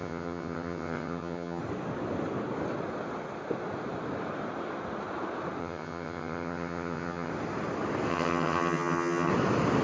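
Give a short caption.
Pacific surf breaking and washing up on a sand-and-pebble beach.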